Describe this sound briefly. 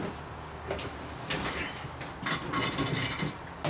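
Irregular knocks and clatters of hard objects being handled, about a dozen in all.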